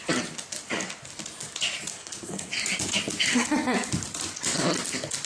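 Two small dogs wrestling on a hardwood floor: claws clicking and scrabbling on the wood throughout, with short dog vocal sounds. A woman laughs about four seconds in.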